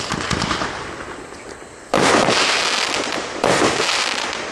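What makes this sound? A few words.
fireworks cake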